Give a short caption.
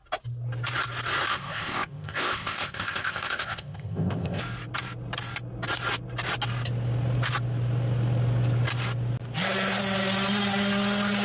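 Rapid hammer blows on thin steel sheet held against a dolly in a vise. This is hammer-on-dolly work stretching the panel into a dome, and the blows come in quick runs with short pauses.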